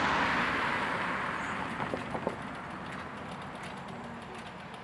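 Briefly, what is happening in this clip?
A heavy tipper semi-trailer truck drives past close by.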